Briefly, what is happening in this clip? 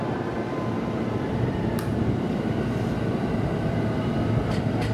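Electric commuter trains running through the station, wheels clicking over rail joints, with the traction-motor whine of a JR E217 series train climbing in pitch as it pulls away and accelerates.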